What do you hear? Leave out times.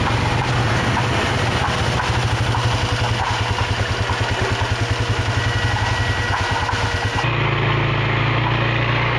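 ATV (quad bike) engine running steadily while the quad is ridden.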